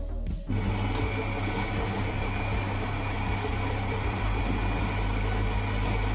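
Philips 2200 LatteGo's built-in grinder starting about half a second in and grinding whole coffee beans for an espresso, a steady loud grinding whir with a low hum that stops near the end.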